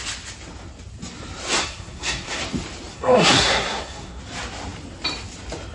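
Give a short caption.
Handling noises of a man getting ready to weld: scattered knocks and clicks.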